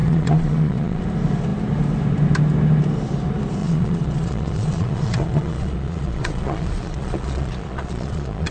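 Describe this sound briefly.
A 4x4 vehicle driving, its engine running with a steady low drone and many short knocks and rattles throughout.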